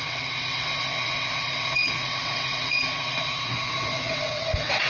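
Creality CR-6 SE 3D printer's control buzzer giving two short beeps about a second apart, over a steady faint hum. A short knock follows near the end.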